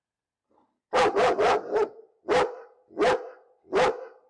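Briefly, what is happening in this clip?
A dog barking repeatedly.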